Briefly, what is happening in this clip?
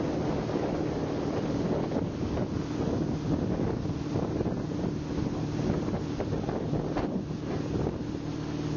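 Tow boat's engine running steadily under strong wind buffeting the microphone, with the wake churning behind.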